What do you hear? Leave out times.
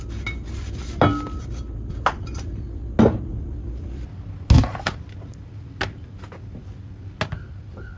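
Kitchenware knocking and clinking against a counter: about ten sharp separate knocks.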